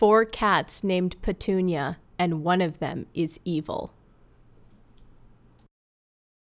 Speech > Solo speech
A female saying a phrase
female, speech, voice